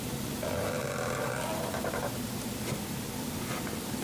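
Felt-tip marker dragged across paper, squeaking for about a second and a half, followed by a single light click a little before the end.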